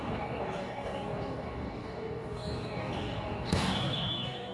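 A volleyball struck hard once, a sharp slap about three and a half seconds in that rings briefly in the hall, over the steady background noise of a large indoor gym.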